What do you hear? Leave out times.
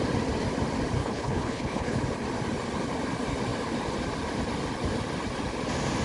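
Ocean surf breaking and washing up a sandy beach, a steady rushing noise that swells a little now and then.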